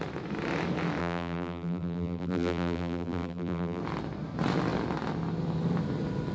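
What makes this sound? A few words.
motorcycle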